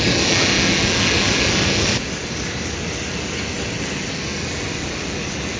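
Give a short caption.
Small electric hair trimmer running steadily while cutting hair at the nape and sides.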